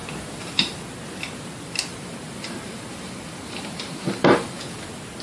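A few light, separate clicks and taps of a screwdriver and small metal parts against a vintage Sunbeam Mixmaster's metal motor housing during disassembly. The sharpest click comes about four seconds in.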